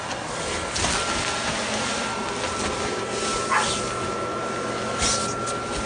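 Blower fan of an airblown inflatable spider running with a steady hum and a faint steady whine. A few brief handling noises from the phone sound over it.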